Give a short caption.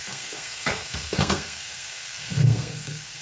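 Bacon frying in a hot ridged grill pan.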